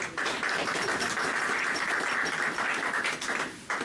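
A small audience applauding, a dense patter of many hands clapping that fades out just before the end.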